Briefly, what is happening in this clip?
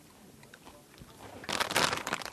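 A person loudly crunching and chewing Takis rolled tortilla chips: many sharp, separate crunches.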